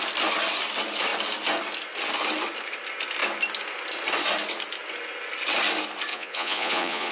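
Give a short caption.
Twin-shaft shredder's interlocking cutter discs crushing hard, clear chunks: a continuous run of crunching, cracking and clinking.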